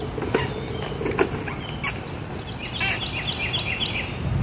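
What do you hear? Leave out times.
Red Radio Flyer tricycle rolling on concrete.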